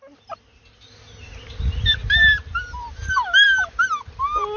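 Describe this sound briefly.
Black and tan coonhound puppies crying out.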